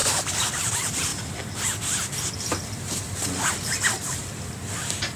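Rustling and scratching on a quilted bedspread, in many short rubbing strokes, as a hand moves under the cover to tease a cat.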